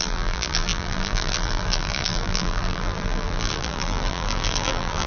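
Vehicle engine idling, a steady low rumble heard from inside a car's cabin, with scattered light clicks over it.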